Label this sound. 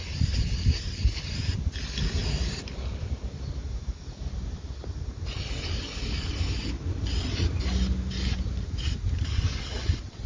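spray can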